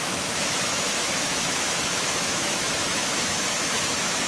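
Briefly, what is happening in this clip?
Rushing water running steadily: a continuous loud hiss with no let-up.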